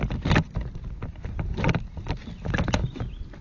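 Wind rumbling on the microphone while choppy water slaps against the kayak's hull in irregular short knocks, several a second.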